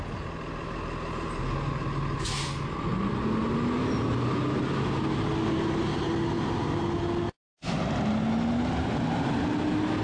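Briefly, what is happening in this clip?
Side-loading garbage truck (Freightliner with a Labrie Expert 2000 body) with its diesel engine running, with air-brake hisses and scattered clanks as a cart is tipped into the hopper.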